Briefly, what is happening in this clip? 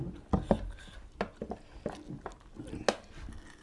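Close-up eating sounds: chewing and crunching of food, with scattered sharp clicks of a spoon and fingers on plates.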